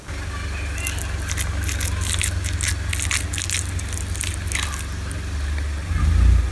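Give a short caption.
After a faint start, a spoon clicks and scrapes in a ceramic bowl of rice over a steady low hum.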